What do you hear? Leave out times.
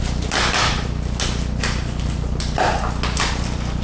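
Aluminium foil being crumpled and pressed by hand.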